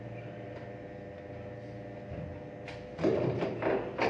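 Steady machinery hum with a few fixed tones and a low drone. About three seconds in, a short run of clattering and knocking as the filter parts are handled.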